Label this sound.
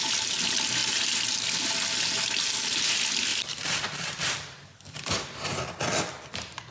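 water tap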